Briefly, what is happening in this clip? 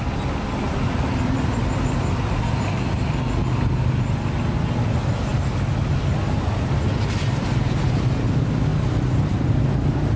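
Motor traffic on a street, with a vehicle engine running close by as a steady low hum under a constant haze of road noise.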